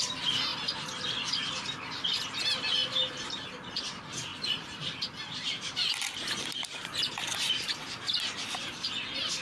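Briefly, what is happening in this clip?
A mixed aviary of zebra finches and Bourke's parakeets, many small birds chirping and calling continuously in quick, overlapping high notes.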